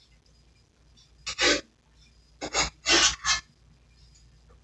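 A cat in labour licking herself: a handful of short, rasping licks and scuffs on the cloth, bunched in the middle, between near-quiet stretches.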